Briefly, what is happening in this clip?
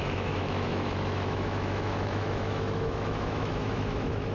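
Clone single-cylinder four-stroke racing kart engine running hard at high revs, a loud steady drone whose pitch wavers only slightly through the turns.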